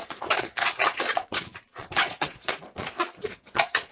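Red latex modelling balloons squeaking and rubbing against each other as they are twisted. The short, irregular squeaks come several times a second.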